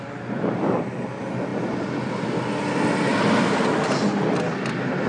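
Wind rushing over a phone's microphone while riding a bicycle: a steady loud rush that swells a little about halfway through.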